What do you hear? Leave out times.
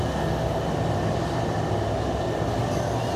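Steady mechanical rumble with a low, even hum, as from a motor or engine running without a break.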